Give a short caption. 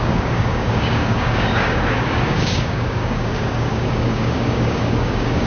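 Steady outdoor rumble of wind and road traffic at a railroad level crossing.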